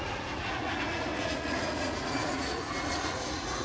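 Twin rear-mounted turbofan engines of a Canadair Challenger jet on a low pass: a steady jet roar with a high whine that slowly falls in pitch as the jet passes and banks away.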